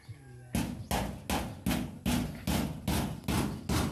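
Steady hammering: sharp, evenly spaced hammer blows, about two and a half a second, starting just under a second in.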